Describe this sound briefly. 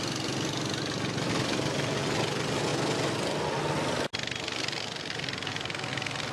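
Go-kart engines running on the track, a steady drone whose pitch shifts up and down as the karts speed up and slow down.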